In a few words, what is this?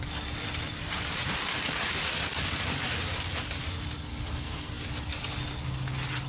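rustling leaves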